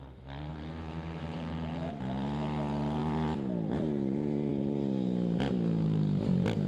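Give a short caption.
Off-road dirt bike engines revving hard as riders race past, pitch climbing and dropping again and again.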